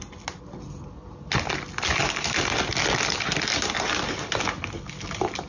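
Crinkling and rustling of a bag of brown sugar being handled while sugar is spooned out of it, a dense run of crackles lasting about four seconds.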